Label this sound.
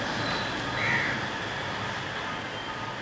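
bird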